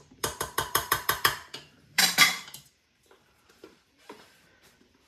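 A utensil knocking against a stainless steel mixing bowl: a quick run of about eight sharp metallic taps, then a louder clatter a little over two seconds in, followed by a few faint knocks.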